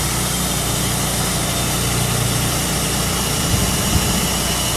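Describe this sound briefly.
Homemade band sawmill running steadily on its small engine while the band blade saws lengthwise through a birch log.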